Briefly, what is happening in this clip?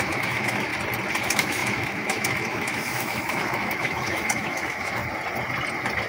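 Torrential rain falling on a wet street.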